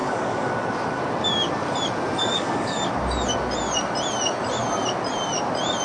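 A dog whining in short high-pitched whimpers, about two a second and coming more often in the second half, over a steady rushing background noise.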